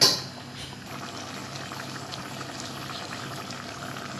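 Chicken curry simmering in an aluminium pot, bubbling steadily with small pops. One sharp clank just after the start is the loudest sound.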